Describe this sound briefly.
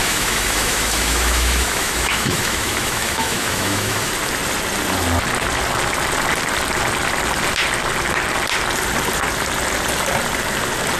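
Burdock root strips simmering in a sweet, sticky sauce in a nonstick frying pan: a steady bubbling sizzle as the sauce reduces, with scattered sharp pops.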